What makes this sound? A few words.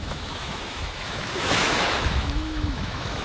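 ocean waves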